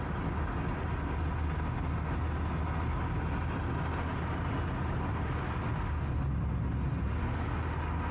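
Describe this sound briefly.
Car driving on a highway: a steady low engine hum under continuous tyre and road noise.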